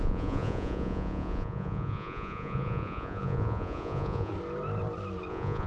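A car spinning its tires, the engine revving up and down over and over. A steady tire squeal joins in about one and a half seconds in.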